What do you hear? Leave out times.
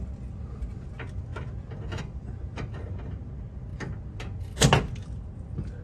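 Light metallic clicks and taps of a rear brake-line retaining clip being worked off its bracket.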